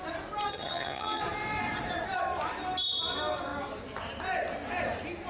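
Spectators' voices calling out and talking over one another, with crowd chatter in a gymnasium.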